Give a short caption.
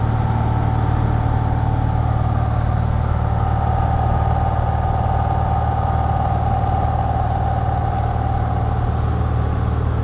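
Cessna light aircraft's piston engine and propeller heard inside the cabin in cruise.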